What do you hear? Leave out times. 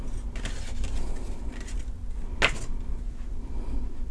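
Small clear plastic jar of embossing powder and its lid being handled on a craft table: faint rubbing with a few sharp plastic clicks.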